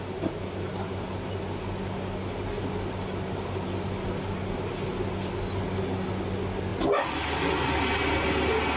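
Common-rail diesel injector test bench running with a steady mechanical hum. About six and a half seconds in there is a knock, and after it the bench runs a little louder with more hiss.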